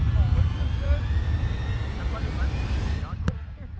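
Heavy wind rumble on the microphone, with one sharp slap about three and a half seconds in as the large inflatable gymnastics ball is struck.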